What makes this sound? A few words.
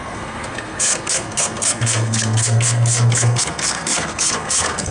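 ratchet wrench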